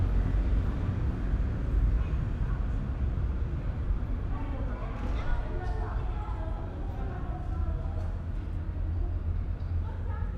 night ambience at Via di Cavana, all shops and cafes are closed.
(SD702, DPA4060)
Trieste, Italy, September 2013